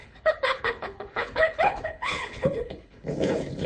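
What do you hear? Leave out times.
Laughter mixed with gurgling, squelching noises from a carton of cream being squeezed open and poured.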